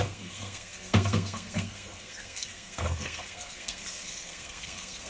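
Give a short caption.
Water running from a tap.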